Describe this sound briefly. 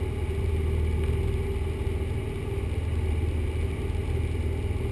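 Steady drone of a 1974 Cessna 172's four-cylinder Lycoming engine and propeller in level flight, heard inside the cabin.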